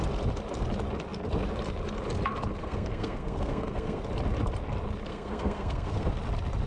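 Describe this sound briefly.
Wind rushing over the microphone on a riding mountain bike, with the noise of its tyres rolling on a dirt and gravel trail and occasional knocks and rattles from the bike over bumps.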